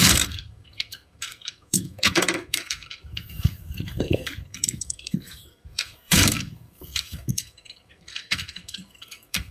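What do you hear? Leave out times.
Plastic keycaps being ripped off an old Logitech internet keyboard by hand.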